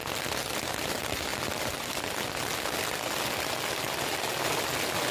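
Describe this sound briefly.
Steady rain falling on a plastic tarp: an even, dense hiss that does not let up.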